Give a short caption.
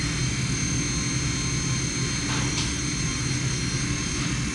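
Piston aircraft engine with propeller running steadily at constant speed on an engine test stand. A few sharp clicks sound over it.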